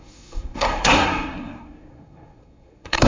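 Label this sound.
door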